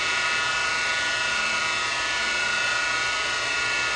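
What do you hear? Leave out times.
Steady electrical hiss with a thin high whine and a low hum, with no footsteps or knocks on the metal grates.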